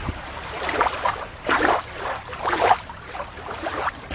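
Water sloshing and washing in several soft surges, each swelling and fading within about a second.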